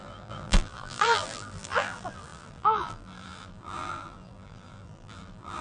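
A single sharp whack of a blow about half a second in, then three short, arching cries from a woman, followed by a couple of softer breathy gasps.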